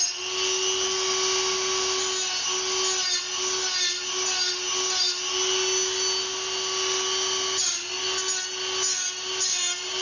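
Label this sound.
rotary tool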